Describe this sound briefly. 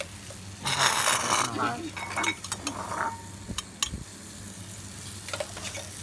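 Sausages frying with a steady sizzle in a nonstick pan on a portable gas stove, with forks and spoons clicking and scraping against the pan as the pieces are turned.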